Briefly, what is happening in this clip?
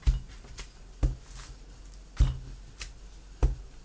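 Wood-mounted rubber stamps tapped on an ink pad and pressed onto a padded car windshield sunshade.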